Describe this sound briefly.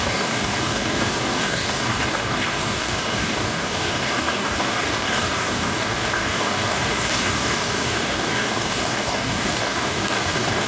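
Salted-fish stew simmering in a pan on a gas burner: a steady bubbling, sizzling hiss, with a few faint knocks from a wooden spoon stirring it.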